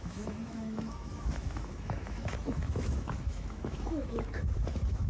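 Footsteps clicking irregularly on stone paving, with faint voices of passers-by.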